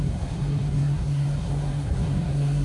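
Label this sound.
machinery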